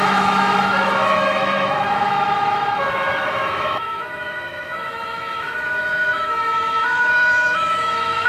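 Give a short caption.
German fire engines on an emergency run, sounding two-tone sirens. Several horns overlap out of step.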